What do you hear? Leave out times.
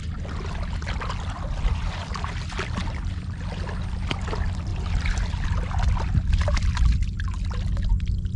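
Shallow muddy water splashing and trickling in irregular bursts as hands work through it, over a steady low rumble.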